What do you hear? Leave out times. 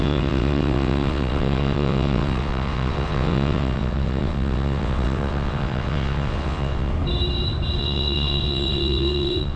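BMW sport motorcycle's engine running on the move, its pitch rising and falling with the throttle, over a steady rush of wind and road noise in city traffic.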